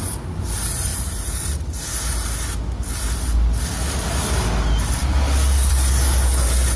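Aerosol carb cleaner hissing in repeated short bursts into a 1.8T throttle body, with a toothbrush scrubbing the carbon gunk off the bore and butterfly valve, over a low rumble that grows louder in the second half.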